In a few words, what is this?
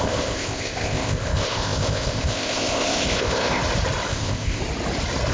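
ocean waves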